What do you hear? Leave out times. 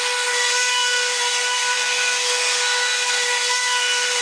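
Makita trim router on a CNC gantry, spinning at 30,000 rpm and carving HDMR board with a ballnose bit at full 14 mm depth. It gives a steady, unchanging high whine with a hiss of cutting underneath.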